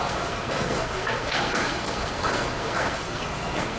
Osaka, Nanba district, Hozenji Yokocho Alley - manual water pump
visitors of the nearby shrine pumping water from a manual water pump into buckets in order to splash a statue of a saint.
泉北郡 (Senboku District), 近畿 (Kinki Region), 日本 (Japan), 31 March 2013, 14:00